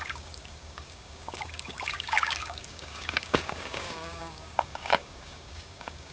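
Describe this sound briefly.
Hands dipping and splashing in the shallow edge of a still lake, two short bouts of splashing.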